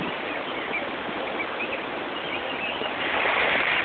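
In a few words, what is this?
ambience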